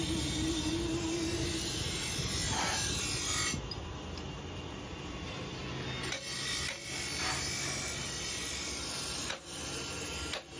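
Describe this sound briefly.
Forging workshop.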